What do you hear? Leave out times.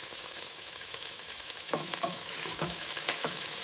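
Whole chillies frying in hot mustard oil in a stainless steel pot, a steady sizzling hiss.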